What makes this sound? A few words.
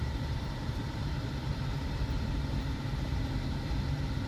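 truck engine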